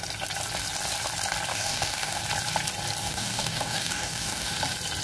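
Sliced onion sizzling and crackling steadily in hot oil in a small nonstick frying pan as it is sautéed.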